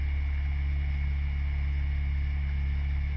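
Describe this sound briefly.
A boat's outboard motor running at a steady speed, heard close up.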